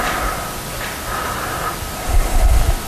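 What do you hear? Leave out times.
A man breathing quietly close to the microphone over faint room tone.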